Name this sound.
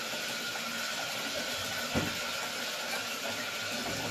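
bath tap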